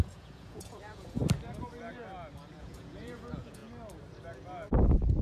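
Two sharp thumps of footballs being kicked on the field, the second louder, over faint distant voices. About four and a half seconds in, a loud rush of wind noise on the microphone starts suddenly.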